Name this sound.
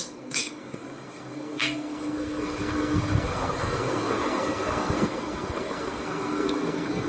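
clicks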